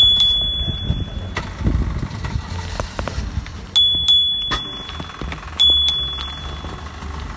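A bicycle bell rung in quick bursts of two or three rings: at the start, about four seconds in, and again about six seconds in. A steady low rumble runs underneath.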